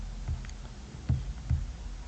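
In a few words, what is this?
computer mouse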